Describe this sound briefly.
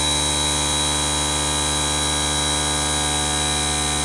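Airbrush compressor running with a steady, even hum.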